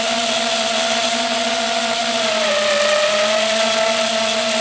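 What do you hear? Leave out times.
FPV quadcopter's electric motors and propellers whining steadily, heard from the camera on the drone.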